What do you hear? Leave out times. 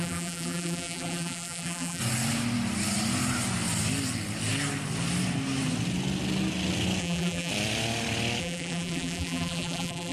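Several derby-car engines running together, revving up and backing off over and over so that the pitch keeps rising and falling.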